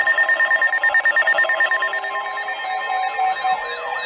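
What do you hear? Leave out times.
Several weather alert radios going off together for a severe thunderstorm warning: steady alert tones with fast beeping.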